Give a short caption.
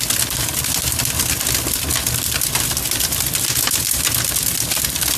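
Wood fire in an open fireplace grate crackling, with irregular sharp pops and snaps from the burning logs over a steady low rumble.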